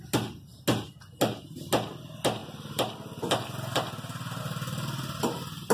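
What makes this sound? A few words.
knocking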